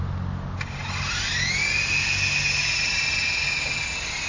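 Syma remote-control toy helicopter's electric motor and rotors spooling up: a rising whine after a click about a second in, then a steady high whine that cuts off suddenly near the end.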